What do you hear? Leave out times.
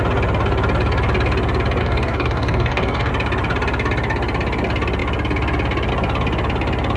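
Old tractor engine running steadily with a rapid knocking beat.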